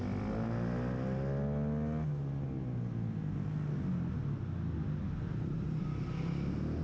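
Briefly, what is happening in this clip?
Small single-cylinder pit bike engine heard from on board, revving up as it accelerates and dropping back as it slows, several times over, at high revs throughout.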